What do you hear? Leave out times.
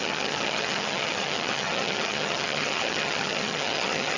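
Henry cylinder vacuum cleaner running steadily, a constant motor-and-airflow noise.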